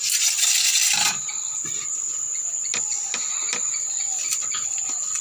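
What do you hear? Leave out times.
Handling noise in wooden pigeon nest boxes.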